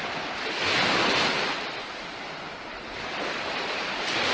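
Small waves on Lake Huron washing in on the shore, a steady wash that swells twice, about a second in and again near the end.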